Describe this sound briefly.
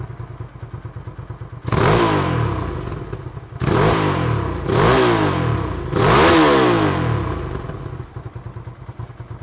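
Hyosung GV650's 647 cc V-twin engine, stationary, revved in quick throttle blips, mostly in clusters of two or three. Each rev rises and falls back to idle, with the engine idling between clusters.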